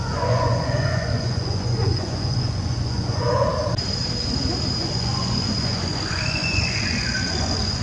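Steady, high-pitched chirring of insects, which shifts slightly about three and a half seconds in. A few faint, brief calls sit underneath it, one falling in pitch a little after the middle.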